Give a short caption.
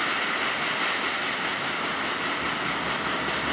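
Tank wagons of a freight train rolling away along the track.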